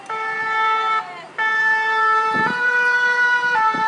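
French two-tone emergency siren on a fire engine, sounding close and loud. It alternates between a high and a low note, each held about a second, with a short break about a second in.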